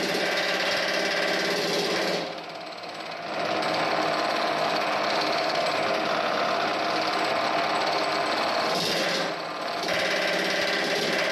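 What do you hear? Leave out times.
Whiting Quickwork belt-driven power hammer running and rapidly hammering a 16-gauge sheet-metal panel into shape.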